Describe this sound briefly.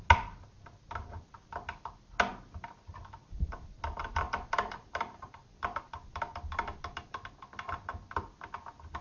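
Small hard parts clicking, rattling and scraping as a chain-stitch attachment is worked into a home sewing machine's rotating hook in place of the bobbin case.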